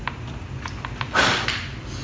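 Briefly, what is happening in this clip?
Three short, soft puffs of breath from someone leaning close over the work.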